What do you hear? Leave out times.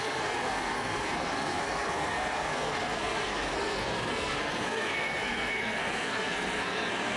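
Container freight train hauled by a Class 88 locomotive passing close through the station at speed.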